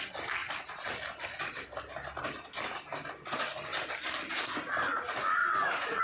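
Footsteps and shoe scuffs of a group of children moving quickly along concrete stadium steps. About four and a half seconds in, a wavering high-pitched cry rises over them for about two seconds.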